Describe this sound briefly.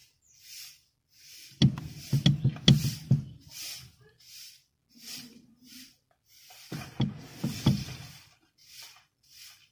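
Clicks and light knocks from the pushrod of a hydraulic clutch at the clutch pedal, turned by hand to adjust the pedal height.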